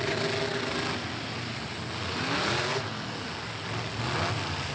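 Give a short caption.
Several demolition derby cars' V8 engines revving hard and rising and falling in pitch, overlapping one another, with several sudden crashes of cars ramming each other.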